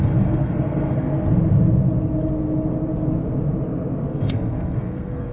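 Steady low rumble of road traffic crossing the bridge overhead, swelling once or twice, with one sharp click about four and a half seconds in.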